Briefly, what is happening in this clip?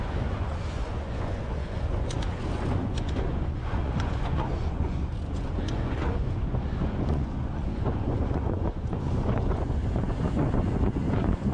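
Wind buffeting a GoPro Hero 10 Black's microphone on a fat bike moving over packed snow, with scattered short clicks and rattles.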